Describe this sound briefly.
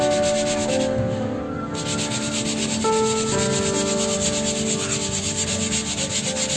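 Split urad dal grains being shaken in a metal sieve over a steel plate, a steady rhythmic rasping as the grains slide and rub on the mesh; the coarse, unbroken urad grains left after hand-quern splitting are being sifted out.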